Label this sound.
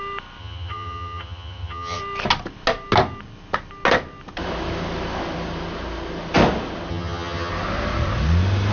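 telephone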